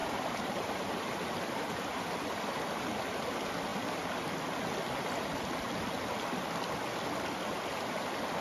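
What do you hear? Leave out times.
Shallow river flowing over a cobble bed and around rocks in a small riffle: a steady rush of water.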